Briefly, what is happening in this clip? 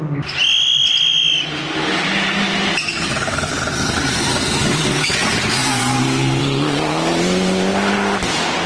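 Racing car engines at full throttle on a hill-climb course. The revs climb and drop again and again through gear changes as the cars pass one after another.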